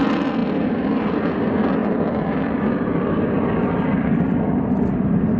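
Fighter jet flying its display overhead, its engines a steady, continuous jet noise.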